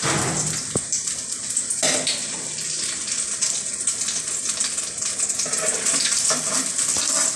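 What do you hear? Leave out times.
Hot oil sizzling and crackling as breadcrumb-coated potato rolls fry, with frequent sharp clicks and pops throughout.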